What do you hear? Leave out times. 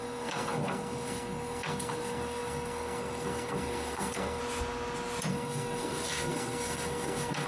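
Scattered clicks and knocks of plastic and metal parts being handled and fitted into a microwave oven's door latch housing.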